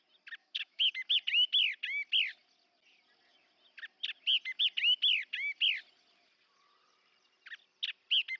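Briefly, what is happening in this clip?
Yellow-eyed babbler singing.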